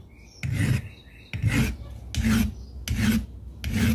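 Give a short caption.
Hand file rasping on the steel head of a sledgehammer clamped in a vise.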